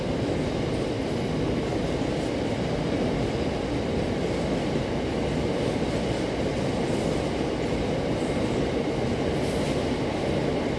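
Freight box wagons rolling past on steel wheels, a steady, unbroken rumble of wheels on rail.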